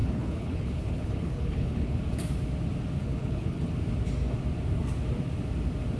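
Steady low background rumble with a faint hum, broken by a few brief, faint clicks, the first about two seconds in.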